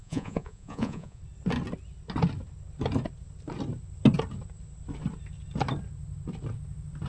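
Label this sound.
footsteps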